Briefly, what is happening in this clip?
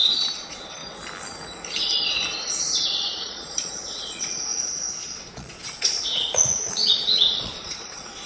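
Recorded birdsong played through an Amazon Echo Show's speaker: many short chirps and trills from several birds throughout.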